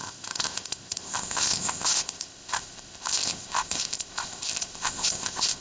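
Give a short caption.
Hand-held hot glue gun in use, its trigger and glue-stick feed mechanism giving a run of short clicks and creaks as glue is pushed out.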